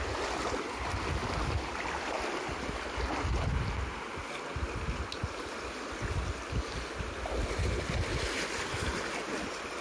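Shallow stream water rushing and splashing around a man wading through it with a bamboo-poled fishing net, with irregular wind gusts buffeting the microphone.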